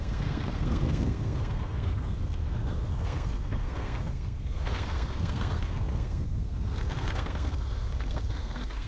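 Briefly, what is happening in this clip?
Wind rumbling over a GoPro action camera's microphone during a mountain-bike descent, mixed with the hiss and clatter of tyres and bike over a rough trail.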